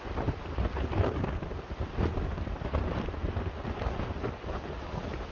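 Strong gusting wind buffeting the microphone in deep, uneven rumbles, over the wash of a rough sea.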